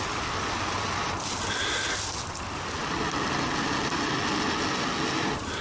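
Long breathy blows into a bundle of slightly moist pine straw to coax a charcloth ember into flame, broken by short pauses for breath about a second in and near the end.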